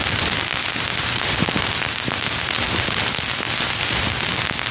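Low, steady static hiss scattered with irregular crackles and pops, like the surface noise of an old record or film soundtrack.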